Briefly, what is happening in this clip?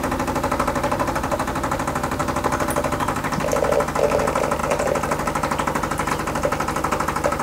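Bosch Tassimo Style coffee machine running its first water-only cleaning cycle: a faint, steady mechanical buzz that sounds like roadworks.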